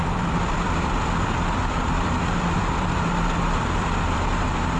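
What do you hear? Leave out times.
Light high-wing propeller aircraft's engine and propeller running steadily at climb power just after takeoff, a constant low drone. Airflow rushes over the camera mounted under the wing.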